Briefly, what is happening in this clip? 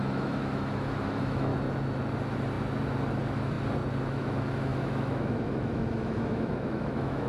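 Electric motor and propeller of a Phoenix 2000 RC powered glider running steadily, heard from its onboard camera, with wind rushing over the airframe. The motor's whine holds an even pitch throughout.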